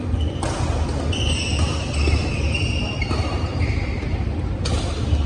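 Badminton rackets striking a shuttlecock in a doubles rally: about five sharp hits spaced a second or so apart, with shoes squeaking on the court floor in the middle, over a steady low rumble.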